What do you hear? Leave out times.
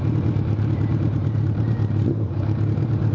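Suzuki GSX750F's inline-four engine with a full aftermarket exhaust running steadily at low revs.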